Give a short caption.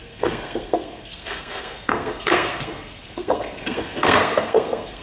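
Metal knocks and clunks as a chromed front strut brace is handled and set onto the car's strut-tower studs.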